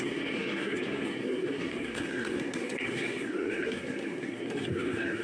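Flock of gola pigeons cooing, many low coos overlapping without a break. A short high chirp repeats about every second and a half, and a single sharp click comes about two and a half seconds in.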